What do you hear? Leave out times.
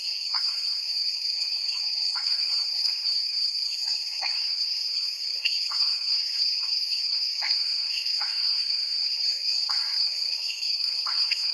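Night chorus at a waterhole: insects keep up a continuous high, pulsing shrill trill.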